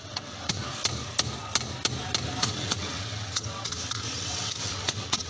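Hammer tapping on the sheet-metal cabinet of a fridge, quick light knocks about three a second, straightening dents in the body.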